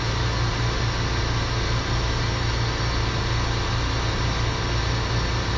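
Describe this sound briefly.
John Deere combine with a corn head attached, heard from inside the cab.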